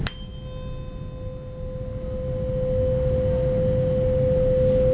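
A 512 Hz tuning fork struck once, with a brief bright clink of high overtones, then ringing as one steady pure tone. The tone grows louder over several seconds as the air column in the resonance tube below it approaches resonance while the water level is lowered.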